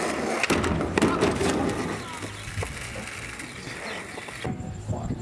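Skateboard wheels rolling over asphalt, with a couple of sharp knocks about a second in.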